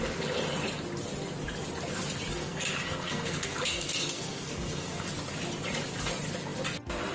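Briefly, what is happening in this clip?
Tap water running steadily into a stainless steel sink while dishes are washed by hand, with plates and cutlery clinking now and then.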